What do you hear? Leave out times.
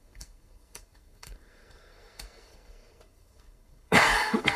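Soft, scattered clicks of stiff trading cards being slid one by one off a stack in the hands.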